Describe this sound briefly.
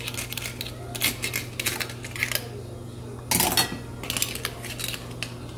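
Kitchen scissors snipping and metal tongs clicking against scallop shells and the pot while seafood is cut up in a hot pot: a quick, irregular run of sharp clicks.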